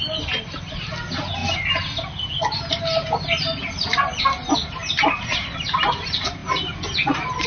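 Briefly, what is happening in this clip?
Chickens clucking, with faint scattered clicks and mouth sounds from eating rice by hand.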